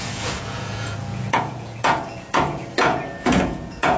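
Hammer blows on an oil filter wrench to break loose a stuck oil filter: sharp strikes about two a second, each with a short ring, starting about a second in.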